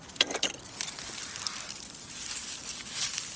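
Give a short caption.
A hand rustling through long grass, with soft scattered rustles and clicks over faint outdoor hiss.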